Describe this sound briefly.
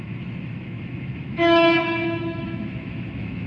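Sydney Trains Waratah (A set) electric train approaching through the tunnel with a steady low rumble.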